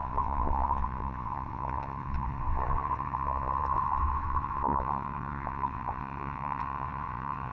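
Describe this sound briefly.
Muffled underwater sound of a snorkeller swimming over a reef, heard through an action camera's waterproof case: dull water rumble and gurgling with scattered clicks.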